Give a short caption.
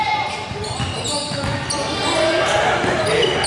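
Basketball game in a large gym: a ball dribbling on a hardwood court among the indistinct voices of players and spectators, all echoing in the hall.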